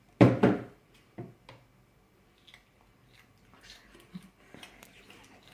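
Metal spoon scraping and tapping while Nutella is scooped from the jar into a plastic measuring jug: one louder knock about half a second in, then a few light clicks and scrapes.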